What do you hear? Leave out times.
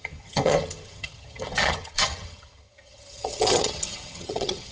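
Cooking and food-preparation handling sounds.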